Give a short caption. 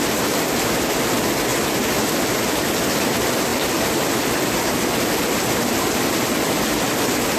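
Heavy rain falling steadily, a dense even hiss with no breaks or thunder claps.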